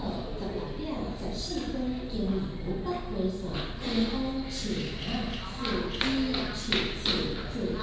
Ruisui Station, Rueisuei Township - In the station lobby
In the station lobby